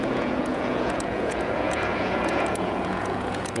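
Helicopter flying low overhead: steady turbine and rotor noise with a low hum.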